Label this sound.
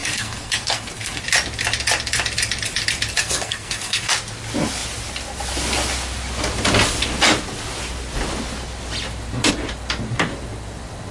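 whistling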